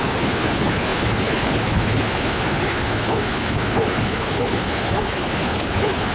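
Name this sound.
dog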